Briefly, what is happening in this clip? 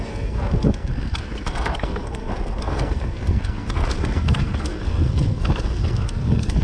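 Mountain bike riding fast down a dirt singletrack: a steady, irregular clatter and rattle of the tyres, frame and suspension over rocks and roots, over a heavy low rumble.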